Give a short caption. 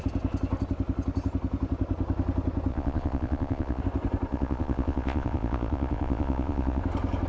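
650 cc single-cylinder dual-sport motorcycle engine running at a steady cruise, its firing pulses giving an even, rapid throb.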